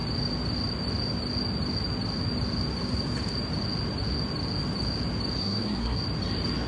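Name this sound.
cricket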